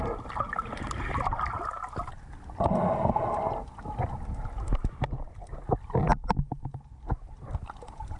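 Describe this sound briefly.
Water heard from underwater while snorkelling: a muffled, steady gurgling and sloshing with many scattered small clicks and crackles.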